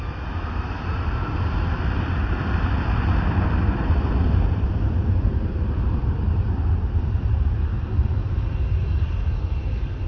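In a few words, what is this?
airplane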